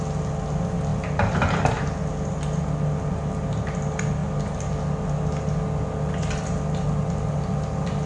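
Fish frying in a pan of hot oil, a steady sizzle, with metal tongs clicking against the pan as the pieces are turned and lifted out; a louder patch of sizzle and clatter comes about a second in.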